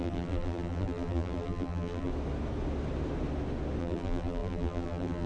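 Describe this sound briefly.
Loud, steady drone of a military transport aircraft's engines heard inside its cargo cabin, with a deep low hum under a rushing-air noise.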